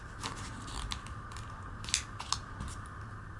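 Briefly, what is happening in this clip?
Origami paper being folded and creased by hand: irregular crisp crackles and rustles as the fingers press and smooth the folds, over a faint steady hiss.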